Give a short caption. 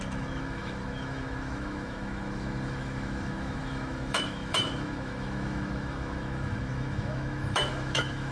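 Welder's chipping hammer striking a fresh stick (SMAW) weld on a steel bar to knock off the slag. About a dozen sharp metallic clinks, each ringing briefly, come in short bursts of two to five strikes.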